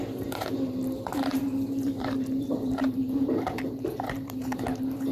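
A dog gnawing on a chew bone close to the microphone: irregular sharp clicks and crunches of teeth on the bone.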